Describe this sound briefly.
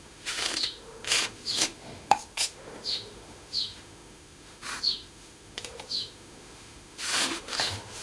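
Short scratchy strokes of a paintbrush scraping paint onto rough, textured paper, several in quick clusters.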